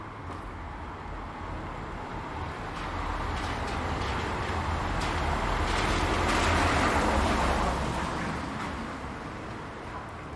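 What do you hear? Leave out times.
A van drives past on wet cobblestones.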